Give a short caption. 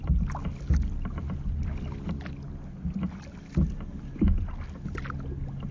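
Kayak paddling.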